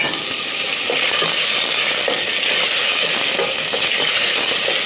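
Diced mirepoix and chopped garlic sizzling steadily in oil in a stainless steel pot while being stirred with a wooden spoon, lightly frying without browning. A few sharp clicks come right at the start.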